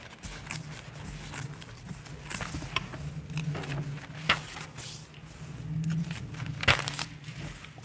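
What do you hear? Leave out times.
Thin Bible pages rustling and crinkling as they are leafed through, faint, with scattered soft clicks and taps.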